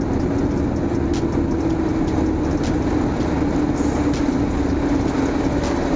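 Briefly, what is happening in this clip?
Jet engine and cabin rumble inside a Boeing 787-8 Dreamliner on the ground, with a steady hum.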